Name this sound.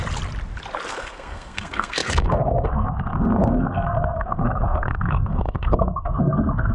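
swimming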